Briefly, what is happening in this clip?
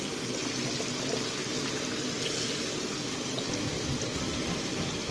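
Potato chunks deep-frying in a pan of hot oil: a steady sizzle and bubbling.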